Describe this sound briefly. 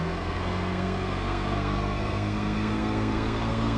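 Suzuki GSX-R150's single-cylinder engine running on the move. Its pitch climbs and falls as the throttle is opened and eased.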